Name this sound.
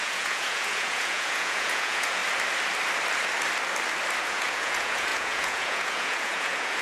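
crowd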